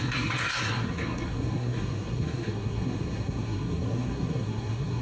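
A short clatter of metal parts being handled, several quick clinks and a scrape about half a second to a second in, over a steady low hum.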